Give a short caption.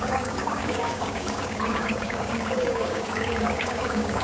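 Chicken karahi in oily tomato gravy sizzling and bubbling in a pan, a dense steady crackle.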